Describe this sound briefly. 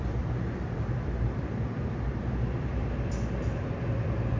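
Yokohama Blue Line 3000N subway car's Mitsubishi IGBT-VVVF inverter and traction motors, heard from inside the car over a steady running rumble.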